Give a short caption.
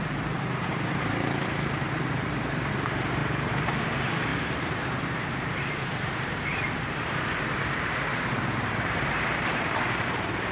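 Heavy diesel trucks driving slowly past in traffic, their engines running with a steady low hum over continuous road noise.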